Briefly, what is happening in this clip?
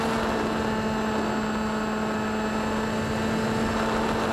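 Electric motor and pusher propeller of an AXN Clouds Fly Floater Jet RC plane, heard from a camera mounted on the plane.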